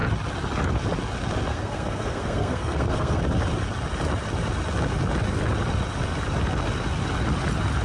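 Steady wind rush and buffeting on the microphone of a moving motorcycle, with the motorcycle running underneath it.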